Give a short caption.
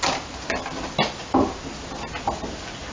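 Oracle cards being handled and drawn from the deck: about five sharp, irregularly spaced card taps and clicks against the table.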